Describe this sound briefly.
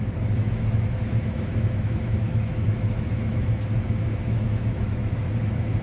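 John Deere S670 combine running steadily under load while cutting wheat, heard from inside the cab: a constant low rumble with a faint steady hum above it.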